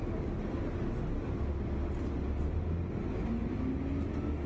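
2004 Gillig Phantom transit bus running, its Cummins ISL diesel engine and Voith D864.3E transmission giving a steady low rumble. A faint whine rises in pitch about three and a half seconds in.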